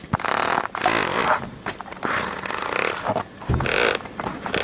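Irregular bursts of rustling and rubbing noise: a handheld camera being handled and adjusted, with fabric and fingers brushing against its microphone.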